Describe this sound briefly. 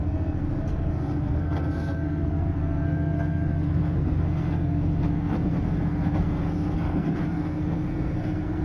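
Ride noise inside a diesel railcar under way: a steady engine and drivetrain drone that rises slowly in pitch as the train picks up speed, with thin rising whines above it and scattered clicks of the wheels over rail joints.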